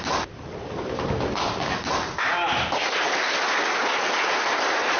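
A group of people applauding, starting about two and a half seconds in after a short shout and stopping suddenly near the end. Before that, a few sharp thumps and slaps with some voices.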